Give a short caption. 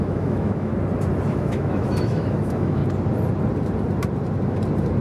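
Steady airliner cabin noise in flight: a dense low rumble of engines and rushing air with a constant hum, and a few light clicks.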